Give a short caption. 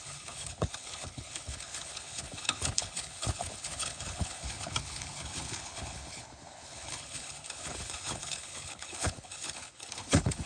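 Wind rumbling on a phone microphone, with irregular knocks and taps from handling.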